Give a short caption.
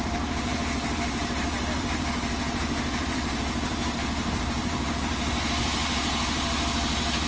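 Vertical band saw running steadily with the low hum of its drive.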